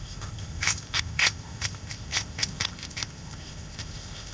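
Peruvian guinea pig biting and chewing a raw fennel bulb: a quick run of crisp crunching snips from about a second in until a little past three seconds.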